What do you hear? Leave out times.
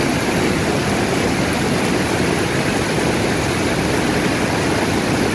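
Shallow rocky river rushing steadily over stones and riffles.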